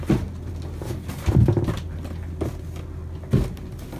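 Handling noise: four separate light knocks and clunks of objects being moved and set down, the loudest about one and a half seconds in, followed by a few smaller taps.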